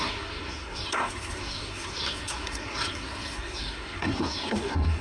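Metal spanner clinking on the steel oil drain plug of a car's sump as the plug is worked loose: one sharp click about half a second in, then a quick cluster of knocks and a dull thump near the end.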